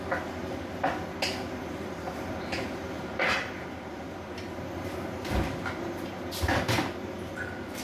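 Wooden spatula knocking and scraping against a frying pan as spaghetti is tossed, with a sharper knock about three seconds in as it is set down in the pan. A few more knocks follow over a steady background hum.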